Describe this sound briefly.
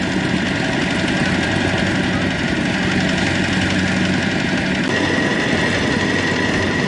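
Two-wheel walking tractor's single-cylinder diesel engine running steadily as it pulls a loaded trailer through deep mud. Its tone changes abruptly a few times as the takes switch.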